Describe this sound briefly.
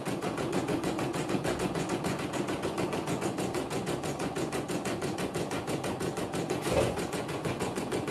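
CNY computerized embroidery machine stitching a design, its needle running in a fast, steady clatter of strokes while the hoop carriage moves the fabric. A single sharper click comes late on. The machine is on a test run after servicing for uneven stitching.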